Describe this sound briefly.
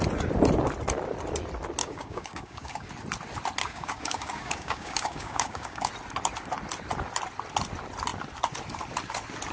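Horses' hooves clip-clopping on a paved road, a dense run of hoofbeats throughout.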